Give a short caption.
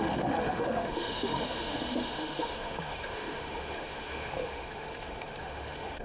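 Underwater sound of scuba diving.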